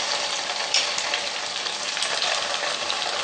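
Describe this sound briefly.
Hot oil sizzling and crackling as potato-stuffed bread rolls deep-fry in a kadhai, with scattered sharp pops.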